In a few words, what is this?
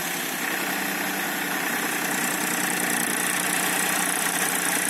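tractor engine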